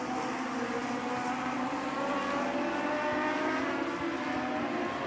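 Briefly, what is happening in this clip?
A pack of Legends race cars running at speed, their motorcycle engines revving high.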